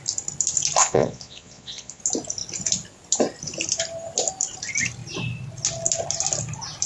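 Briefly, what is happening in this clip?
Irregular light clicks, taps and scrapes of hand work, with a few sharper knocks.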